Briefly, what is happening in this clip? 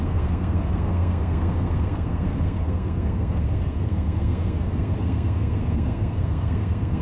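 Tyne and Wear Metrocar (Class 994) heard from inside the passenger saloon while running, a steady deep rumble of wheels and running gear.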